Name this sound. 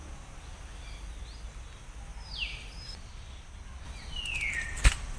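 bird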